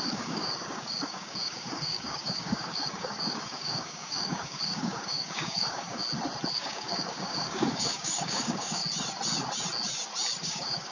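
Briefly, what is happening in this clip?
Evening insects chirping.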